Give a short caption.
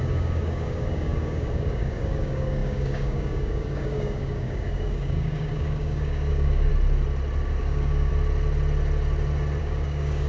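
Dennis Trident double-decker bus heard from inside the upper deck as it drives.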